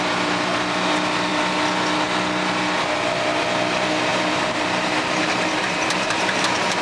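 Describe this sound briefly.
White 4000 truck's diesel engine heard from inside the cab, pulling up through the gears.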